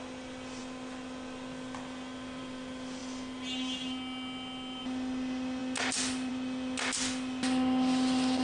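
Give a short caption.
A steady machine hum, broken by five sharp shots of a pneumatic stapler fastening a thin plywood ring.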